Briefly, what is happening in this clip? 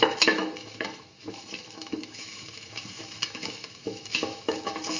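Sliced onions and shallots sizzling in hot oil in a metal pan while being stirred, with frequent sharp clicks and scrapes against the pan.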